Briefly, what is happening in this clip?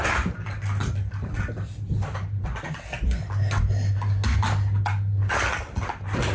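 Children playing with plastic toy blocks: scattered short clacks of the blocks and toys being handled, with a fussy baby's whimpering sounds.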